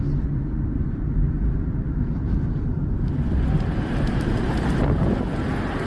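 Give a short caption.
Car road and engine rumble heard from inside the cabin while driving.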